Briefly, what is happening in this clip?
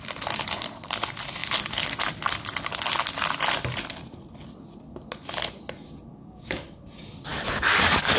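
Crinkly wrapper of a Ferrero Raffaello sweet being peeled open by hand.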